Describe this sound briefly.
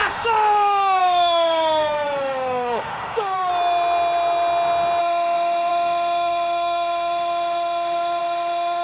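Football commentator's drawn-out goal cry, 'Gooool!', over a cheering stadium crowd. A falling shout opens it.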